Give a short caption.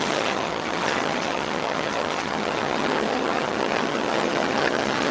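Boat engines running at speed over steady surf, wave wash and wind noise, the engine hum low and even, shifting in pitch a few times.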